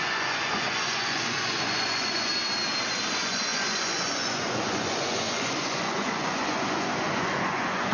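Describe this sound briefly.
Jet airliner engines whining as a twin-engine widebody passes low overhead on approach.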